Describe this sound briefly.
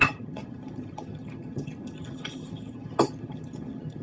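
Eating utensils clinking against dishes during a meal: several sharp clinks.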